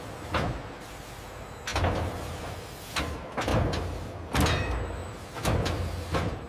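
Industrial machinery at work: about seven heavy thuds and clanks at irregular intervals, roughly one a second, over a steady low mechanical hum.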